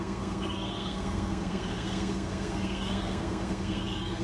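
An engine runs steadily with a low hum. A short, high, rising chirp repeats about once a second over it, five times.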